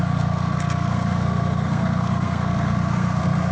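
Outboard motor running steadily at trolling speed, a low, even drone.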